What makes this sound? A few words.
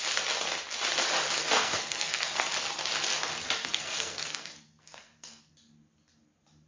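packaging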